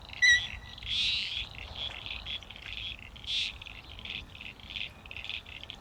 Soundscapes > Nature
AMBBird AMBSwmp Frogs Waterfowl BlackSwans
Ambient sounds of Frogs, water flown and Black Swans in an urban wetland around midday on a warm and overcast winters day. Processed in Reaper with iZotope noise reduction to remove distant traffic sounds.
ambient, waterfowl, field-recording, frogs, soundscape, ambience, atmosphere, wetlands, urban, swans